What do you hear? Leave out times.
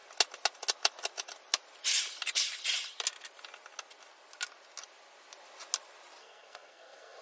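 Steel wood chisel paring the corners of a routed recess in white oak, making sharp irregular clicks and taps.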